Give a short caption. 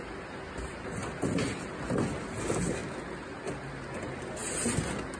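Steady background hum of a large hall.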